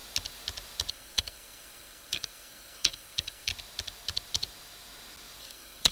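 Computer keyboard typing: scattered keystrokes, singly and in short runs with pauses between, as a password is typed into two fields in turn.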